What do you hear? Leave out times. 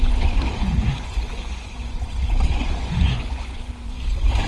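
Water sloshing and gurgling around a canoe as it moves along a river, over an uneven low rumble that swells and fades, with a faint steady hum through roughly the first two-thirds.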